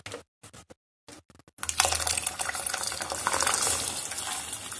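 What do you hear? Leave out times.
Hot water from an electric kettle poured into a steel pot of lentil soup.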